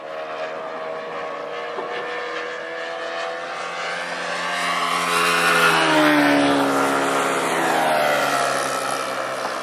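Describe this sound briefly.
Radio-controlled model airplane's motor and propeller buzzing steadily as it flies around.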